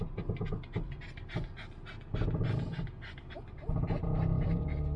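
Dog panting rapidly and rhythmically inside a moving car, several breaths a second, over the low hum of the car.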